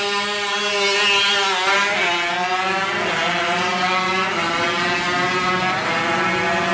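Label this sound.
motorcycle engine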